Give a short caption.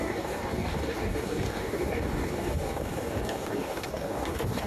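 Water sloshing and lapping against a boat on open water.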